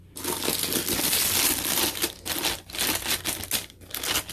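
Crinkling and rustling of a diamond painting kit's paper and plastic packaging being handled and unfolded by hand. It starts about half a second in and goes on with a few brief pauses.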